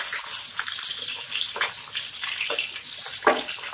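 Oil sizzling and crackling around gram-flour-coated kingfish steaks shallow-frying in a pan, with a few sharper clicks as a spatula shifts the pieces.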